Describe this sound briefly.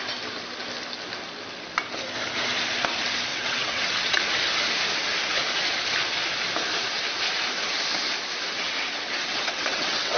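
Mutton curry frying and sizzling in a steel wok after yogurt and mint-coriander chutney are added, while a metal spoon stirs it and scrapes against the pan in short strokes.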